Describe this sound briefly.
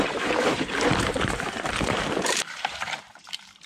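Vinegar pouring out of a motorcycle fuel tank in a heavy, steady stream after a cleaning soak, carrying loosened silt.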